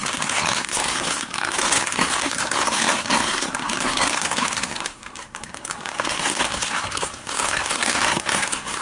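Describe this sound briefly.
Thin clear plastic wrapper around a long foam sponge crinkling as hands squeeze it and pull it open.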